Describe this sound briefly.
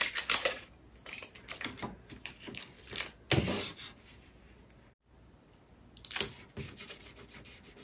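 Irregular clicks and taps of small objects being handled.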